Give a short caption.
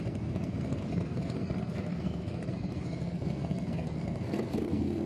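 A group of V-twin touring motorcycles idling together in a low, steady rumble.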